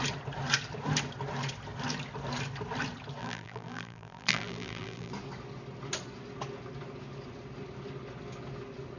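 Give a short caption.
Belt-drive Whirlpool top-load washer agitating.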